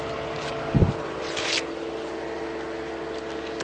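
A steady low machine hum, with a soft thump about a second in and a brief rustle just after.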